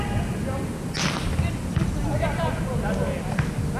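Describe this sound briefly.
Players' voices calling and talking on a sand volleyball court, with sharp slaps of hands striking a volleyball several times.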